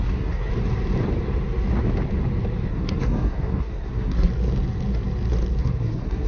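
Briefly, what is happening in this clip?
Wind buffeting the microphone of a bike-mounted camera while riding at road-racing speed, with road and tyre noise underneath, as a steady low rumble. A few sharp clicks stand out.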